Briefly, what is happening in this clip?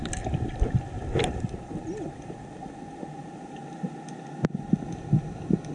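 Underwater sound through a camera housing: a steady hum carries through the water.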